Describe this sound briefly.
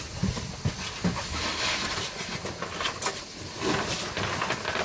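Backpack being packed and strapped up: nylon fabric and straps rustling in several longer swishes.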